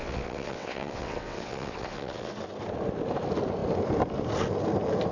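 Longboard wheels rolling on rough asphalt: a steady rumble that grows louder about halfway through, with a few light clicks.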